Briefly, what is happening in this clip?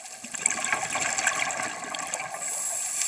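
Scuba diver breathing underwater through a regulator.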